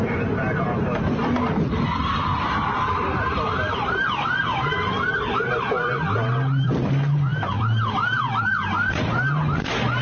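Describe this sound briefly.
Emergency vehicle siren in yelp mode.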